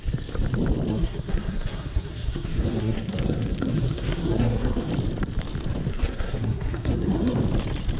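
Giant Trance Advanced 1 mountain bike riding over rough rock: a steady rumble of wind on the mic and tyres rolling, with many small clicks and rattles from the bike as it jolts across the stone.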